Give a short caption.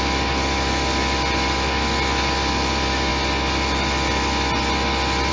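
HVLP spray gun hissing steadily as it sprays pre-catalyzed lacquer, over the constant drone of its air supply.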